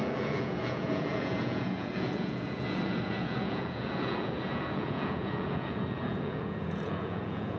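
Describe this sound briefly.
Boeing 757-200 freighter's twin Pratt & Whitney PW2040 turbofans at takeoff power, a steady broad roar that slowly fades as the aircraft climbs away.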